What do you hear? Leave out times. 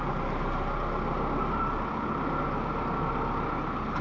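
Kubota M6060 tractor's four-cylinder diesel engine running steadily as the tractor drives and turns.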